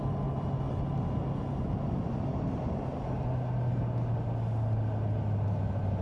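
2018 Honda CB650F's inline-four engine running at road speed, with wind noise on the microphone; the engine note drops to a lower pitch about three seconds in and holds there.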